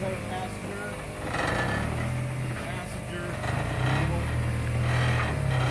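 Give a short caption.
Engine of a lifted Suzuki Samurai rock crawler labouring at low speed over boulders, the revs rising and falling in bursts.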